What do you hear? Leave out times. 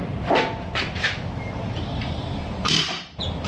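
Pneumatic air hammer rattling against a seized ball joint stud whose end has mushroomed, trying to drive it out of the steering knuckle.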